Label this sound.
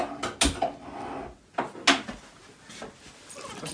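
knocks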